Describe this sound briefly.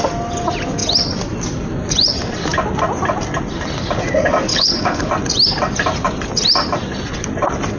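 Hens foraging on grass.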